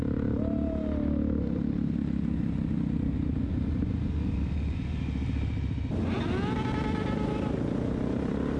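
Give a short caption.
Motorcycle engines running as a group of bikes rides together, heard from close on one of the bikes, with a steady low rumble.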